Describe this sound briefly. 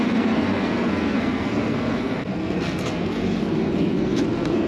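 Tour bus running, heard from inside.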